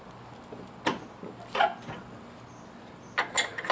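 Metal clicks and knocks from a bolt and the front suspension parts being handled as the bolt is worked back into the lower A-arm: two or three scattered clicks, then a quick cluster of clinks near the end.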